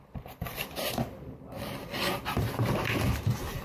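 A large sheet of cardboard being handled up close, rubbing and scraping with irregular taps and knocks. The loudest knocks come about a second in and again around three seconds in.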